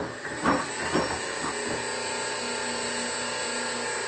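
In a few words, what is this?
rolling mill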